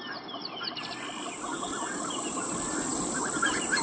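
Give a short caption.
Birds chirping.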